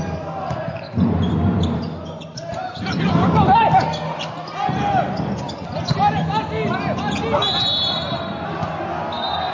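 Basketball game sound in an arena hall: the ball dribbling, sneakers squeaking on the hardwood court, and crowd voices, all echoing in the hall.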